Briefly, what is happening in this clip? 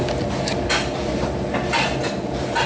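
Chopsticks clicking and tapping against a bowl while noodles are picked up and eaten: a handful of scattered sharp clicks over a steady low hum.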